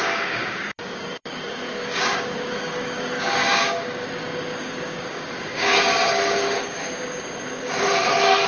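Air-cooled CNC router spindle running at speed with a steady whine while its bit cuts a foam block, the hiss of cutting swelling into louder surges every couple of seconds.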